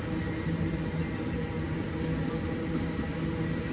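Empty iron-ore wagons rolling past on the rails: a steady, loud rumble of wheels and wagon bodies, with a faint high wheel squeal about two seconds in and again near the end.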